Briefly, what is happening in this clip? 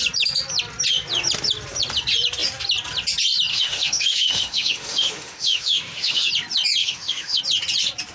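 A flock of small cage birds chirping rapidly and without pause, many high calls overlapping.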